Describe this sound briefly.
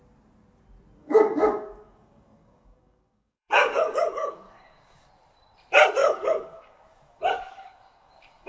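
A dog barking.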